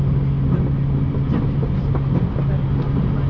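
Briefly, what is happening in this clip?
Electric limited-express train, 383 series, heard from inside the passenger car while running at speed.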